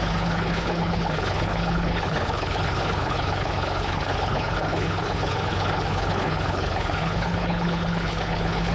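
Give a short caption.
Ford 555 backhoe's diesel engine running at idle, its note shifting a couple of times as the front bucket and backhoe arm are lowered.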